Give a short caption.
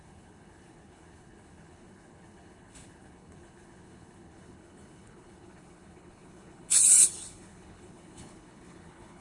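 KAI CC206 diesel-electric locomotive running as it shunts slowly toward the platform, its engine growing steadily louder as it approaches.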